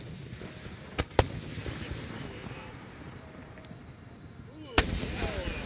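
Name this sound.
fireworks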